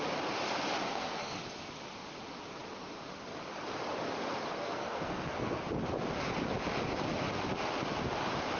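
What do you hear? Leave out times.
Steady surf on the beach mixed with wind buffeting the microphone.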